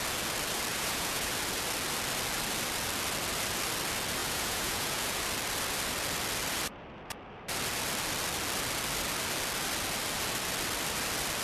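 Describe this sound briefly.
FM-demodulated receiver hiss from an RTL-SDR tuned to BlueWalker-3's 437.5 MHz beacon.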